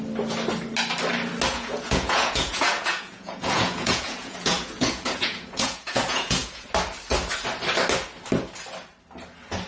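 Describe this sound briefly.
Plaster and the wooden boards behind it being torn off an interior wall: irregular cracking, knocking and crunching, with broken pieces clattering to the floor.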